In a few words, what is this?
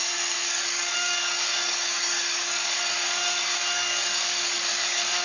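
drill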